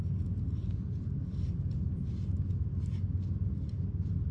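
A steady low hum, with faint scattered ticks and scrapes from fingers handling a twisted wire and hose clamp around a motorcycle oil filter.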